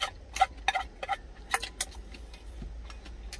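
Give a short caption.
Wooden chopsticks clicking, tapping and scraping against a stainless steel lunch container while eating, many quick sharp clicks at an uneven pace, over a steady low rumble.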